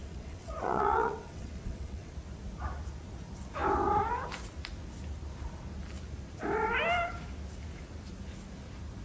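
Siberian cat giving three short, soft meows about three seconds apart, with a tiny chirp between the first two.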